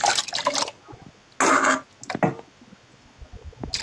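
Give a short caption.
Washed rice and lentils tipped from a steel bowl into a pot of water: a few short wet splashes and slides.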